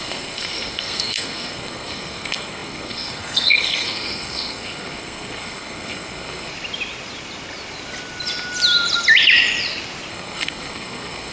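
Wild birds chirping and calling over quiet pond-side ambience, with the busiest calling about eight and a half to nine and a half seconds in. A sharp click comes about one and a half seconds in and a fainter one a second later.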